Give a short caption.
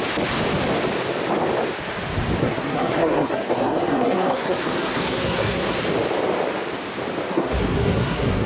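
Storm waves on Lake Michigan breaking over a rock breakwater in gale-force wind.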